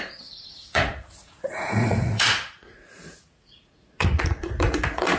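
Hands working the plastic tool-less tank cap on a new Stihl MS 462 C-M chainsaw: sharp clicks and knocks, one louder snap about two and a half seconds in, then a run of small rattling handling noises near the end.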